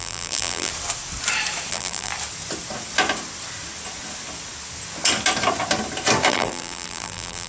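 Loaded strut assembly (strut with its coil spring) clanking and rattling against the truck's front suspension as it is worked up into place: scattered metallic clicks, with a louder cluster of knocks a little after five seconds in.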